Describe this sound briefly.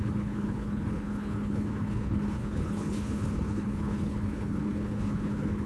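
Steady room tone: a constant low hum with a rumble beneath it, unchanging throughout.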